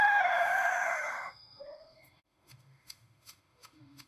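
A rooster crowing, one loud drawn-out call that dies away about one and a half seconds in. Then hand hedge shears snipping a hedge, a quick run of sharp clicks about three a second.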